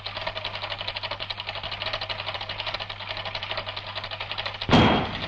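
Film projector running: a rapid, even mechanical clatter of about ten clicks a second over a low steady hum. A sudden loud thump comes about five seconds in.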